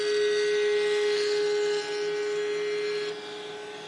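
Router in a router table running at speed with a steady high-pitched whine as a panel edge is fed past a bearing-guided trim bit. The sound drops a little about two seconds in and again near the end.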